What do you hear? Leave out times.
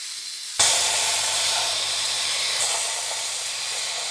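A pressurised nozzle hissing steadily at an engine block.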